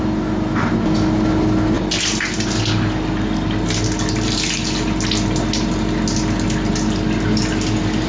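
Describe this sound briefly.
Water running from a tap into a sink.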